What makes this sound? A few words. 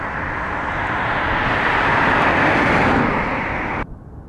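vehicle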